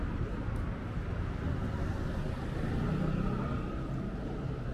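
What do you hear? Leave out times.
Street ambience.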